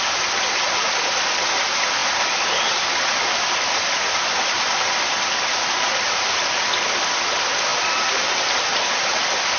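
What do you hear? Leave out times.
Steady outdoor rushing noise, an even hiss with no breaks, with a few faint short high chirps over it.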